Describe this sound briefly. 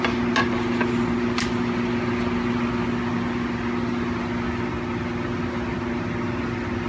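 Steady hum of laboratory equipment, a low drone with a few fixed pitches that never changes.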